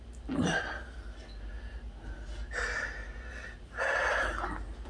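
A man's breathy gasps and exhalations, three of them, the last the longest and loudest about four seconds in. It is his reaction to the sting of too much fresh wasabi.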